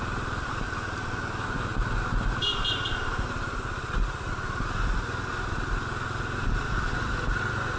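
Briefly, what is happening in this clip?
Bajaj Dominar's single-cylinder engine running steadily at low road speed.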